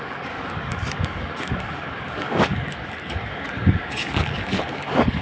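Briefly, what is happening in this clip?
Plastic courier mailer bag rustling and crinkling as it is handled, with irregular sharp crackles over a low steady noise.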